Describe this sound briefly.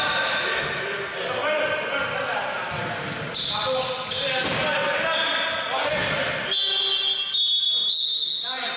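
A basketball bouncing on a hardwood gym floor during play, with voices calling out over it in an echoing hall.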